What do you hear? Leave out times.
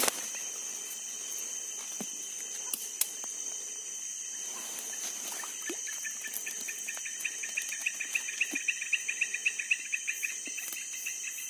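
Night insect chorus: a steady high shrill drone.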